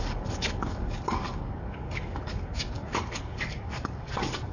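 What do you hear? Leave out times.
Tennis rally.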